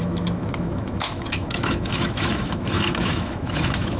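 Hard plastic Hikarian toy train bodies clicking and knocking as they are handled by hand and coupled together end to end. There is one sharper click about a second in and lighter clicks after it.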